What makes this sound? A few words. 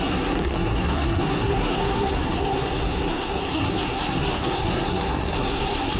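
wind noise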